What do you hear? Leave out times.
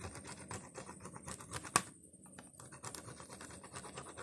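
A hand tool scraping and clicking along the edge of an Advan phone's plastic midframe, a dense run of small scratchy clicks.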